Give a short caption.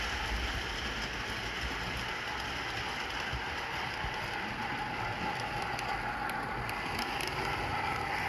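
O-gauge model train, an MTH Big Boy steam locomotive hauling a long consist of freight cars, rolling on three-rail track.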